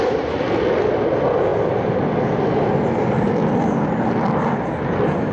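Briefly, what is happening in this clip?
Jet noise from a US Navy EA-18G Growler's two turbofan engines at high power as it flies past.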